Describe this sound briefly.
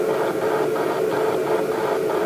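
Steady static hiss and hum from a video baby monitor's speaker.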